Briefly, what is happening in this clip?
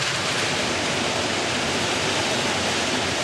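URM 700-2 ballast cleaning machine at work on the track: a steady, dense rush of mechanical noise and clatter from the excavating unit, screens and conveyors handling ballast stones. It eases slightly in level late on.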